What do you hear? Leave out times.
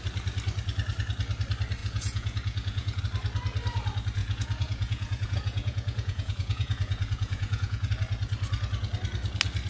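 A small engine running steadily: a low drone with a fast, even throb.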